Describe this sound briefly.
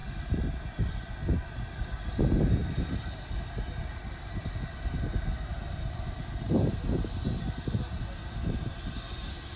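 Two steam locomotives, LMS Royal Scot 4-6-0 No. 46100 and BR Standard Britannia Pacific No. 70000, running slowly coupled together with no train. Their sound is a steady noisy rumble with irregular low surges, not an even beat.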